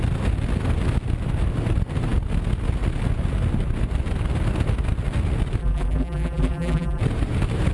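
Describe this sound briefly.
Honda CB500X's parallel-twin engine running steadily at cruising speed, with wind rushing over the microphone and road noise.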